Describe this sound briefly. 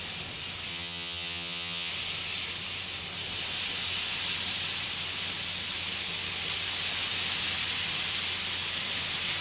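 Steam hissing loudly from Reading & Northern 2102, a T-1 class 4-8-4 steam locomotive, swelling and easing several times over a steady low hum.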